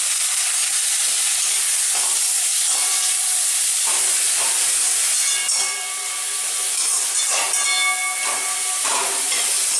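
Chopped tomatoes and onion-spice paste sizzling loudly in hot oil in a metal kadai. From about five and a half seconds in, a metal spatula stirs and scrapes against the pan, adding a ringing metallic scrape over the sizzle.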